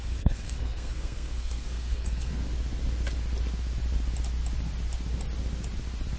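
A few scattered, faint clicks of a computer mouse as vertices are selected and dragged, over a steady low hum.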